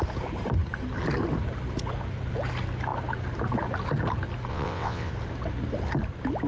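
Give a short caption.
Kayak paddles dipping and splashing in calm water, with small splashes and drips at irregular intervals over a steady low hum.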